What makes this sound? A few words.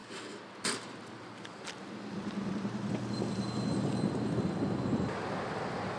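van door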